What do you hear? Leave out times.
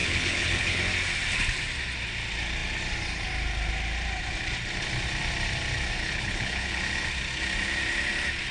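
Go-kart motor running at speed from on board, its pitch rising and falling as the kart slows for corners and accelerates out, over a steady low rumble.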